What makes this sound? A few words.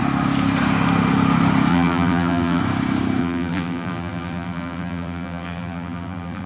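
motor vehicle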